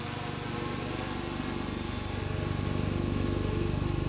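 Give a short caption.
Tarot T960 hexacopter's electric motors and propellers humming steadily in flight, heard first from the ground.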